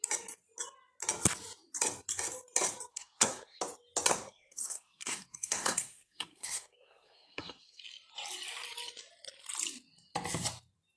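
A metal spoon stirs dry flour and spices in a ceramic bowl, clinking and scraping against the bowl's side about twice a second. Near the end, water pours into the bowl.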